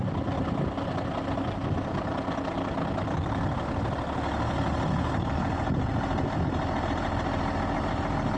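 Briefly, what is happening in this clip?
Diesel engine of a 2001 Kenworth T800B truck tractor running steadily.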